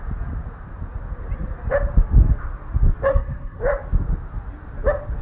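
A puppy barking, four short barks spread over about three seconds.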